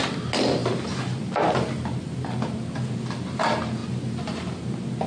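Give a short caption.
Hand snips trimming the edge of a plastic armor shin piece: a few sharp snapping cuts, spaced irregularly.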